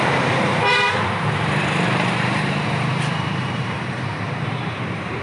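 Steady road traffic noise, with one short vehicle horn toot about half a second in.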